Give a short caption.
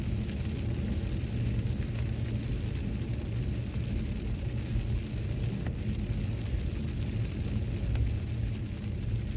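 Cabin noise of a Toyota Celsior driving on a rain-soaked road: a steady rumble of tyres on wet tarmac mixed with rain.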